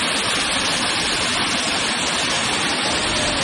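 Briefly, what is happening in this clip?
Steady, loud rush of a tall waterfall cascading down rock faces and over boulders at close range.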